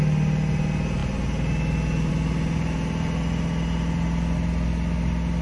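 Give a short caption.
Vehicle engine running at a steady speed, heard from inside the cab.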